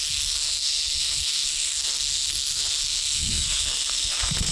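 Rattlesnake rattling without a break, a steady high buzz: the defensive warning of an agitated snake just set down. Footsteps thud in the grass near the end.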